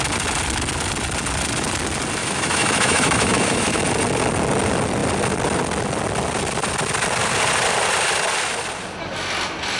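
Helicopter noise heard from on board: fast steady rotor chop with a thin high turbine whine. Near the end it drops away to a quieter steady low hum.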